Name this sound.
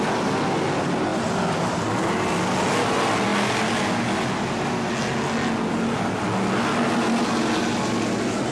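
race cars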